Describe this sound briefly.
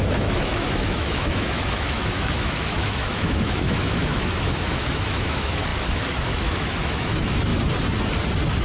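Heavy rain pouring steadily.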